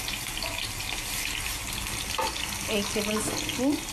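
Mustard seeds sizzling and crackling in hot oil with sliced garlic and curry leaves, a steady frying hiss with fine pops. A sharp knock comes about halfway, and a brief voice-like sound near the end.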